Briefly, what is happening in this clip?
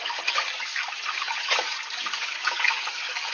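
Water poured from a plastic watering can splashing steadily into a bucket standing in a partly filled aquarium, the bucket overflowing into the tank as the aquarium is being filled.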